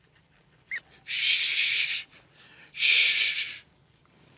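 Yellow rubber chicken squeezed twice, letting out two breathy wheezes of air, each just under a second long.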